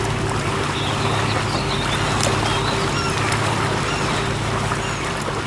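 A river cruise ship's engines and machinery humming steadily, with a wash of water noise, and a few faint bird chirps about two to five seconds in.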